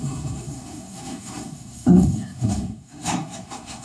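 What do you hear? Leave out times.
Rubbing and scraping.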